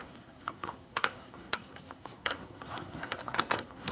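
Hand tool clicking irregularly as a screw on a motorcycle's handlebar switch housing is backed out, a few sharp metallic clicks a second.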